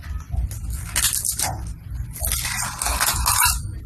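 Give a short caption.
Banana leaves crinkling and rustling as bibingka cakes are lifted out of small metal baking tins, in short irregular bursts.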